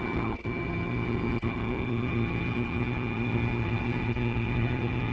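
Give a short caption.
Simson moped's single-cylinder two-stroke engine running at a steady speed under way, its pitch holding even.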